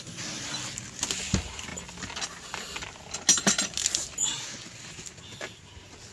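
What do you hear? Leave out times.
Scattered clicks, knocks and rustling from handling the interior engine cover of a Hyundai Coaster minibus as it is moved and lifted.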